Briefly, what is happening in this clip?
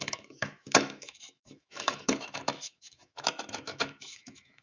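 Handheld manual can opener cutting around the lid of a tuna tin: the key is turned in short bursts of clicking, crunching strokes as the cutting wheel bites through the tin, with brief pauses between turns.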